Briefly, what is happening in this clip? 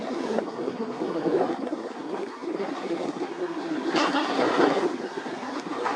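Diesel engines of Caterpillar long-reach tracked excavators running steadily under load as they dig.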